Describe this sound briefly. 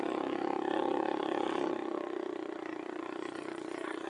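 Motorcycle engine running steadily while riding, heard from on the bike with road and wind noise.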